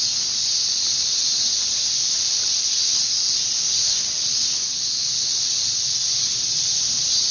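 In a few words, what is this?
cicadas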